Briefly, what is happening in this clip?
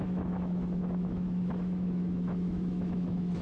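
Outboard motor of a fishing boat running steadily at cruising speed, a constant low drone, with wind buffeting the microphone and water rushing past.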